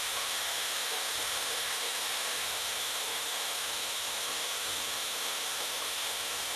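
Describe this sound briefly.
Bath tap running into a bathtub as it fills: a steady hiss of falling water that gets slowly a little quieter.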